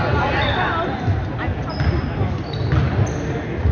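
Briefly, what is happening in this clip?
Basketball play in a large gym: sneakers squeaking on the hardwood floor many times, the ball bouncing, and players and spectators calling out, all echoing in the hall.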